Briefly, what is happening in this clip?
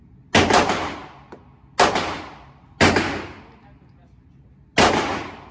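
9mm pistol fired in slow, single aimed shots at an indoor range.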